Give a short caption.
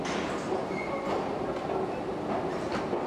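Escalator running under the rider: a steady mechanical rumble with scattered clicks and clacks from the moving steps.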